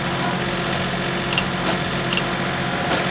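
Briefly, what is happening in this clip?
John Deere 2038R compact tractor's diesel engine running under load as its backhoe digs mud. The engine's pitch goes up and down as the boom works.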